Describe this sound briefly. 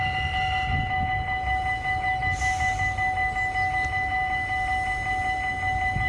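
Dutch level-crossing warning bell ringing with rapid, even strokes, over the low rumble of an NS Sprinter New Generation electric train approaching over a steel truss bridge.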